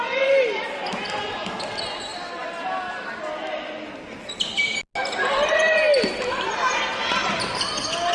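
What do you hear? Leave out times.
Indoor basketball arena ambience during a stoppage for free throws: scattered voices and crowd chatter echoing in the hall, with a basketball bouncing on the hardwood floor.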